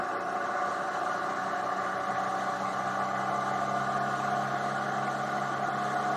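Triumph Tiger 800 XRt motorcycle's three-cylinder engine running at a steady cruise, with road and wind noise. A lower hum joins about two and a half seconds in.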